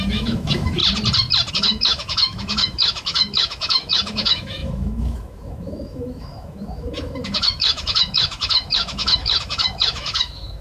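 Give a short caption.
Zebra finches singing and calling.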